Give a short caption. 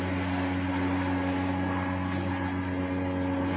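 Large blower running steadily, a low hum under a rushing hiss of air, blasting dust off a baler.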